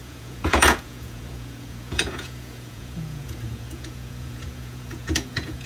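Aluminium parts of a homemade pneumatic rifle clicking and knocking together as they are fitted: one sharp clack about half a second in, a lighter one a little later, and small taps near the end, over a steady low hum.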